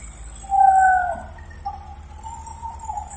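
Tractor engines running under heavy load in a tug-of-war, a low steady rumble. Over it comes a loud drawn-out high call about half a second in, then a fainter wavering one.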